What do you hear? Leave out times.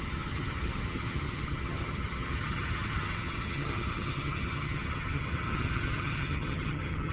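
Massey Ferguson 385 tractor's diesel engine running steadily at work, a continuous even drone.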